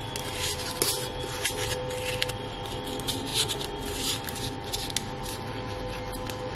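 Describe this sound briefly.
Thick card paper being folded and creased by hand: faint, scattered rustling and crinkling.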